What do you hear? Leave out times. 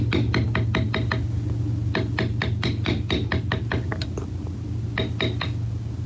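Mallet striking a steep checkered beveler into leather.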